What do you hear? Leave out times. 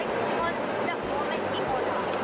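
Automatic car wash heard from inside the car: water spraying over the bodywork and large rotating brushes scrubbing along the windows, a steady rushing noise.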